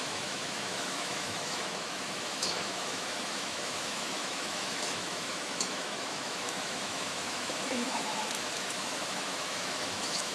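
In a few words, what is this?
deep frying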